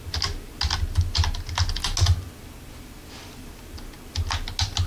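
Typing on a computer keyboard: a run of quick keystrokes, a pause of about two seconds, then another short run near the end.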